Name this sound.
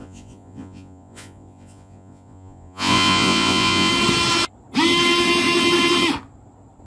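cordless screwdriver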